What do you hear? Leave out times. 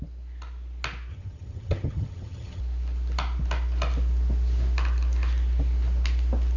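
Scattered small clicks and clinks of a Phillips screwdriver and loose screws against a laptop's plastic bottom case as its back screws are taken out, about ten in all.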